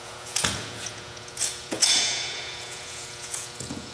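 High-powered rifle at a live-fire test: a few sharp cracks, the loudest about two seconds in, with a short echoing tail.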